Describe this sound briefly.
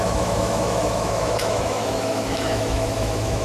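Steady whirring hiss of a kitchen cooker-hood extractor fan.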